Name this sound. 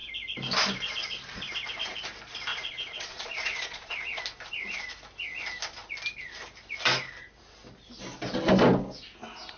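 cordless drill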